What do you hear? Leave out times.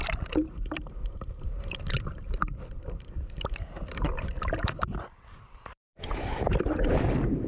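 Sea water sloshing, gurgling and splashing around an action camera as it dips in and out of choppy surf, with frequent sharp splashes and a rushing wash of waves.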